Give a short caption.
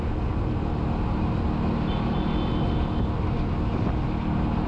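Steady engine hum and road noise from a vehicle travelling along a road, with a few brief faint high tones in the traffic.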